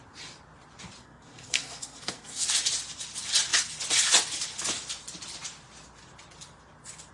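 Foil hockey card pack wrapper crinkling and tearing as it is ripped open by hand: a burst of crackly rustling starting about two seconds in and lasting some three seconds, with lighter handling rustles either side.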